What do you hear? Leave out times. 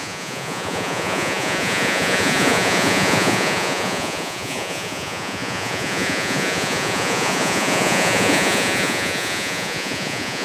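Small sea waves breaking on a sandy beach.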